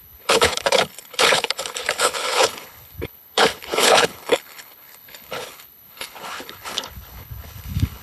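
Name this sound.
axe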